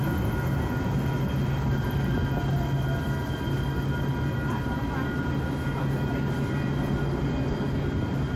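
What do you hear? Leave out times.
Metro light rail train at a station platform, with a steady low motor hum under its running noise. After a cut, a railroad crossing bell rings in short repeated strokes as another light rail train approaches.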